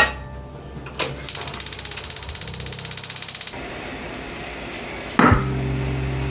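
Kitchenware handling: a glass pot lid clinks onto a steel pot near the start, followed by a run of rapid even clicks, about twelve a second, for about two seconds. Near the end, a glass bowl knocks sharply down onto a wooden cutting board, and a steady low hum follows.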